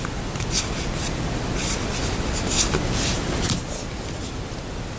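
Paper trading cards being handled, with a few soft swishes as they slide against each other and are laid on a pile. One sharp click comes near the middle.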